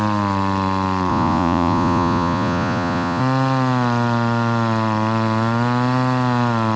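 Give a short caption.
A circa-1980 Kioritz Echo CS-315 chainsaw, with a 30.1 cc two-stroke engine, cutting through a log.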